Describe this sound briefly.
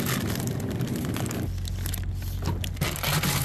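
A truck engine running.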